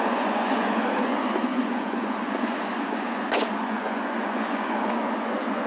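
Steady outdoor street noise with one short, sharp knock about three seconds in.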